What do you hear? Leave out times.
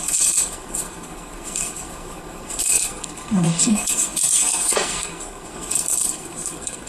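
A kitchen knife cutting through firm, peeled raw mango flesh and scraping along the stone, a series of short cutting strokes at irregular intervals.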